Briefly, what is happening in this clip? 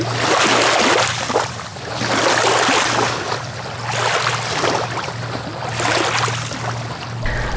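Small sea waves lapping gently on a sandy, stony shore: soft, faint swells of rushing water.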